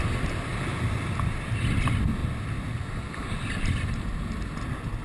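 Sea surf surging and washing over shoreline rocks, swelling and easing, with wind buffeting the microphone as a low rumble.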